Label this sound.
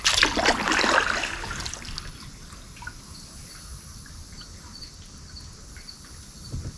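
kayak paddle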